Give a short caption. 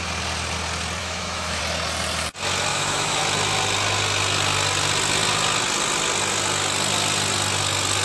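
Farmtrac 60 tractor's diesel engine running steadily as it pulls a fully loaded trolley along a dirt track.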